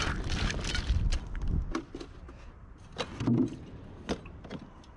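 Hickory wood chips rattling and shifting in a plastic bowl as hands work through them, over a low rumble. Then, after about two seconds, a few separate knocks and clunks as a plastic chilly bin's lid is opened and its contents handled.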